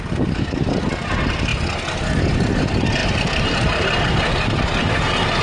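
YDM 4 metre-gauge ALCO diesel locomotive running as it slowly approaches with its passenger train, a low, uneven rumble.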